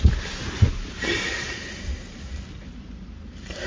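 A quiet pause in a car cabin: two brief soft low thumps in the first second, then a faint breath, over faint hiss.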